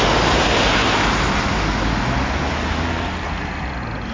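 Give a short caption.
Road traffic.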